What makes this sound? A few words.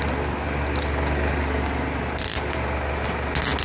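LEGO pieces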